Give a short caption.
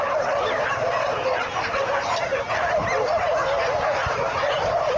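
A pack of dogs barking and yelping together in a continuous chorus of many overlapping, wavering cries.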